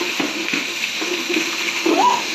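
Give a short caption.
Heavy rain pouring steadily, with water sloshing and splashing in a shallow concrete trough as children splash in it.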